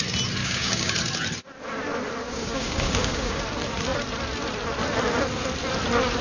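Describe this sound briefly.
A swarm of bees buzzing, dense and continuous.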